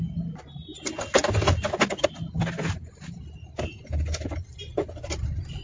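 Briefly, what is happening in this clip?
Scattered clicks, taps and knocks of hands handling a laser printer's power supply circuit board and fitting it into the printer's plastic chassis, over a low hum.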